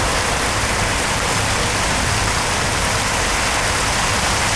Kærengen, Taastrup, Denmark - Summer rain and thunder
Heavy rain and distant thunder. Dropping water makes some drum sounds
Pluie d’été et tonerre lointain. Des gouttes de pluis genèrent un bruit de percussion